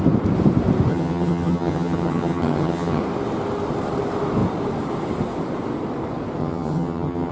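Boeing 737-800's CFM56 jet engines at taxi power, a steady rumble with a faint whine, heard across the airfield with wind buffeting the microphone.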